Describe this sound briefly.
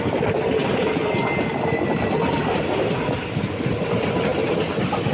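ICF passenger coaches of an express train running past at speed: steady wheel-and-coach noise with a fast clickety-clack over the rail joints.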